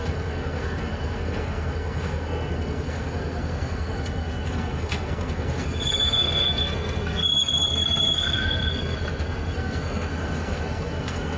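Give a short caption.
Freight train's boxcars rolling past with a steady low rumble, their wheels squealing in thin high tones.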